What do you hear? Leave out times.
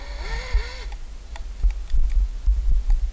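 Electric motor of a 3S RC snowmobile whining, its pitch wavering up and down with the throttle.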